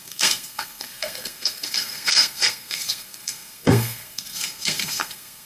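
Light clicks and taps of small objects being handled, with one louder thump about four seconds in.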